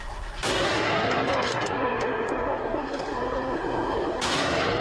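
Two rifle shots about four seconds apart, each followed by a long echoing tail.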